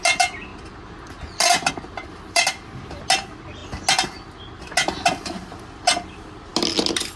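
Sharp metallic clicks and clinks, about ten in all, from a screwdriver and cutting pliers working a stuck terminal screw on an electric rice cooker's heating-element terminal; the screw is seized by heat and dust. A longer clatter about six and a half seconds in, as the tools are put down.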